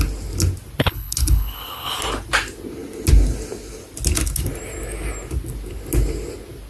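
Small metal clicks and scratches from lock-picking tools in the keyway of an ERA snap window wafer lock: a thin jiggler key is rocked among the wafers while a serrated tension wrench holds light tension. The clicks come sharp and irregular, about one or two a second.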